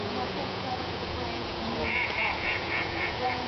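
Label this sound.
ducks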